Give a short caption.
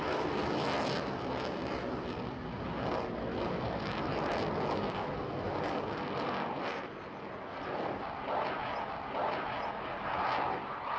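Dassault Rafale fighter jet's two M88 jet engines, loud and continuous as it flies display manoeuvres.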